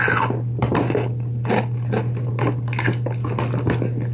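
A person biting into and chewing a piece of Cookies & Cream cereal: a loud first crunch at the start, then irregular smaller crunches as it is chewed.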